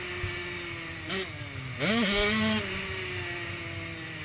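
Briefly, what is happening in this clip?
KTM SX 105 two-stroke motocross engine revving hard and shifting as it is ridden around a dirt track. Its pitch climbs and drops repeatedly as the throttle opens and closes.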